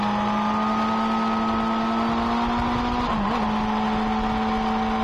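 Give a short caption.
Motorcycle engine running steadily at road speed, its pitch rising and falling gently as the speed changes.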